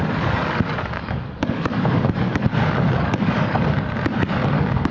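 Aerial fireworks bursting in quick succession: a dense, continuous crackle with many sharp bangs.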